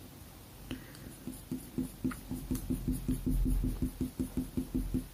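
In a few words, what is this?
colored pencil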